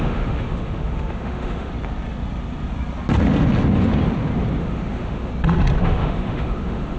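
Aerial firework shells bursting overhead: a loud boom just before halfway, a smaller one right after, and another about two seconds later, each followed by a long rolling echo.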